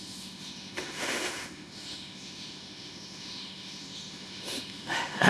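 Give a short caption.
A man sniffing and wiping his nose with a tissue close to a microphone, over a faint steady hum.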